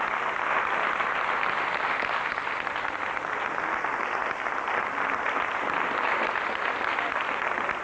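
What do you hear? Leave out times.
Crowd applauding.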